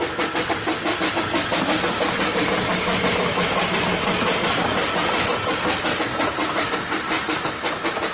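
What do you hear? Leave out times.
Replica Baldwin 2-6-2T narrow-gauge steam tank locomotive No. 762 'Lyn' working a train past, with a rapid, steady beat from its exhaust.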